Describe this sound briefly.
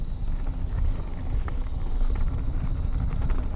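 Loud wind noise on the camera microphone during a fast mountain bike descent, with bike tyres rolling over a gravel and dirt trail.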